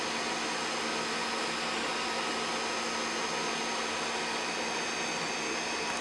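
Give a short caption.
Creality CR-10S 3D printer running a print.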